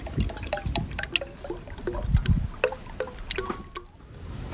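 Cooking oil poured in a thin stream into a large stainless steel pot of oil, splashing and gurgling with many small plops.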